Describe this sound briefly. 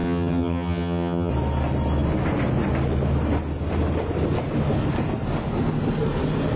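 Union Pacific freight train passing.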